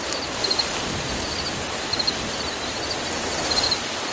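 Steady outdoor wind noise with leaves rustling, and faint high chirps in quick clusters of two to four notes repeating every half second or so.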